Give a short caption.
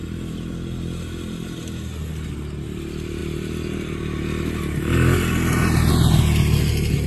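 A 2002 Honda XR100R dirt bike's small four-stroke single-cylinder engine running at low revs in a high gear, lugging with little throttle.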